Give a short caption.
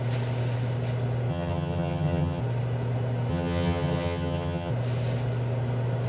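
Steady low mechanical hum of a kitchen appliance motor.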